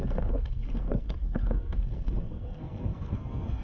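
Wind buffeting the microphone of a pole-mounted camera, over the rumble of inline skate wheels rolling on rough asphalt, with scattered clicks from the wheels.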